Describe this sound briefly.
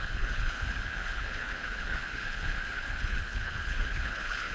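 Wind and rushing water on a Dragonfly trimaran sailing fast in strong wind: a steady hiss of water and spray, with low wind rumble buffeting the microphone and occasional splashes.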